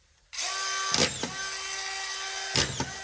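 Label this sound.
power driver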